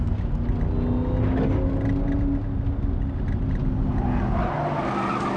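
Ford Shelby GT500's supercharged V8 engine running as the car drives at speed. About three-quarters of the way in, the tyres squeal as the car turns.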